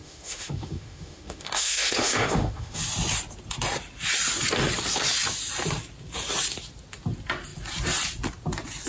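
Paperback book pages being leafed through by hand, a run of short, irregular paper swishes and rubs starting about one and a half seconds in, as the book is flipped to its cover and closed.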